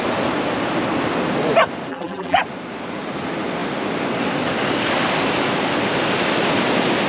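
Sea surf breaking and washing over a rocky shore, a steady rush that swells louder in the second half. Two short, sharp high-pitched sounds cut through it about one and a half and two and a half seconds in.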